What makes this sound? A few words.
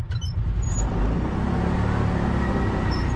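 UTV engine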